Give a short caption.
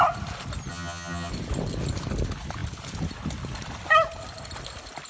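Hunting beagles giving short, pitched bays.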